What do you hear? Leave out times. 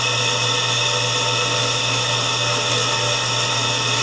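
Steady low electrical mains hum with a few faint steady high whines above it, unchanging throughout.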